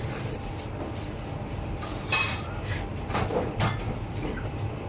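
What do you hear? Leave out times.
Stir-frying in a wok: a metal ladle scrapes and knocks against the wok as water spinach is tossed over high heat.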